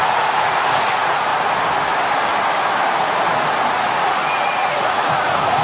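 Large stadium crowd cheering a touchdown, a steady, unbroken wall of voices.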